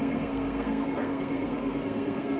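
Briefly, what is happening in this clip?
Electric meat grinder fitted with a sausage-stuffing tube, running steadily under load with a constant motor hum as sucuk mince is pushed through it into beef casing.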